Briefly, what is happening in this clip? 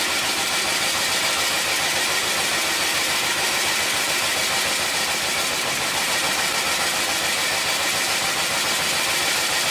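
CCM-003S carved cutting machine running steadily as it cuts wooden spoon blanks from wood veneer sheets fed into it.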